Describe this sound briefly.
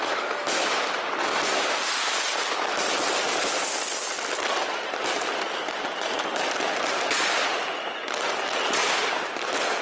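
Many fireworks and firecrackers going off at once: rockets and aerial bursts in a dense, continuous crackle of loud bangs and pops with no pause.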